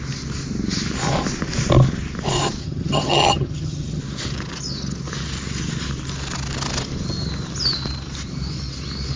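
Domestic cat purring steadily with a low rumble while it is stroked and rubs against a person's leg. There is a sharp thump about two seconds in, with rustling of hand, fur and clothing around it.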